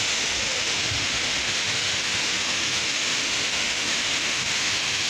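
Narrow waterfall splashing down onto rocks: a steady, unbroken rush of falling water.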